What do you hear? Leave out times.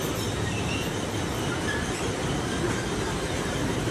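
Children's carousel of miniature cars and motorbikes running: a steady mechanical rumble of the turning ride's wheels and drive.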